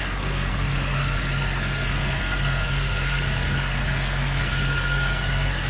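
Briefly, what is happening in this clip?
Portable electric cylinder-boring machine running with its cutter in the bore of a Ghazi 480 tractor engine block: a steady motor whine over a low hum.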